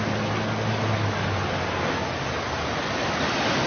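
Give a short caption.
Steady ocean surf breaking on the beach, with wind on the microphone.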